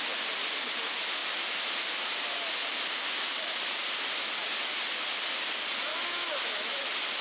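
Fukuroda Falls pouring into its plunge pool: a steady, unbroken rush of falling and churning water.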